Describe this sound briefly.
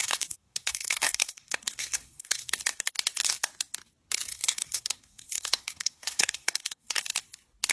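Hands kneading and squeezing thick rainbow slime: a dense, continuous run of crackling, popping and squelching.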